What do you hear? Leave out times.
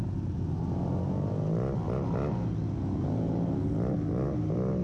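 Motorcycle engines heard from a moving sport bike riding among a group of motorcycles: a steady engine drone with many overlapping revs rising and falling as the riders throttle and shift gears.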